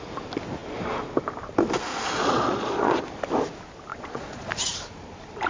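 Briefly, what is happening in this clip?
Paddle strokes splashing and sloshing in shallow water beside an inflatable stand-up paddleboard as it is pushed off and paddled from the shore, in a few separate bursts.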